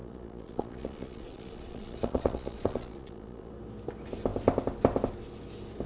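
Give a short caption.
Paintbrush tapping in short bursts of quick taps, putting white snow onto an acrylic painting.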